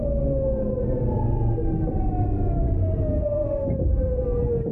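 Early Hitachi GTO-VVVF inverter and traction motors of a Tokyu 9000 series train giving a falling whine, its pitch sliding steadily down as the train slows under electric braking, over the low rumble of wheels on rail. A few sharp clicks come near the end.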